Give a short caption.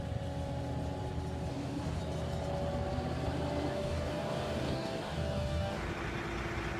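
Caterpillar 299D XHP compact track loader's diesel engine running as it carries steel building framing on its forks.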